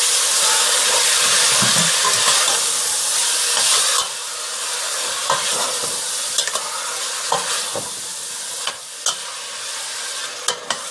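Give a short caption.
Minced lamb and beef sizzling in oil in a stainless steel pot as it is stirred and broken up with a spoon, the spoon clacking against the pot now and then.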